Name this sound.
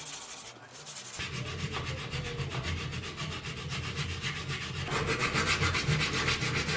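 sandpaper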